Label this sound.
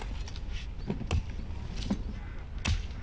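hand tool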